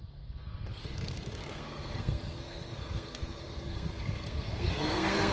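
Quadcopter's electric motors and propellers spinning up for take-off, a whine that rises in pitch and grows louder as it lifts off, over low wind rumble on the microphone.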